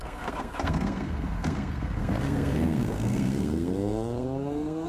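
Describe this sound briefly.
Motor vehicle engine accelerating over traffic noise.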